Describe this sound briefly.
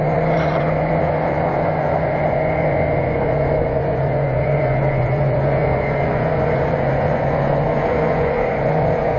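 Lada Niva's four-cylinder engine running at steady revs under load as the 4x4 crawls through deep mud.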